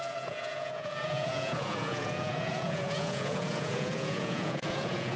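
Several Formula One V10 engines running at high revs. Their notes fall and rise as the cars brake, change gear and accelerate.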